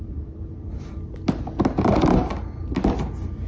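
Plastic clicks and knocks from handling an infant car seat and its harness: a single click, then a clattering cluster about one and a half seconds in, then one sharp click a second later.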